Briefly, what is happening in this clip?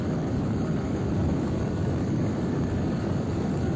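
Yamaha R15 V3's 155 cc single-cylinder engine running under acceleration at speed, its pitch climbing slowly and the whole sound growing louder as the bike speeds up, mixed with wind rush over the microphone.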